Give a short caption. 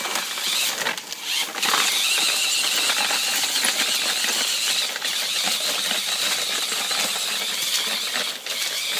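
Home-built 1:10 scale RC rock crawler's small electric motor and gearbox whining steadily as it drives through snow, with scattered small clicks.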